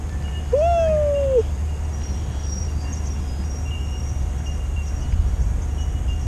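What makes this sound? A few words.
outdoor ambience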